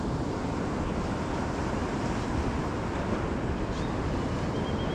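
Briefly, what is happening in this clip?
Surf breaking and washing on a sandy beach, a steady wash of noise with wind rumbling on the microphone.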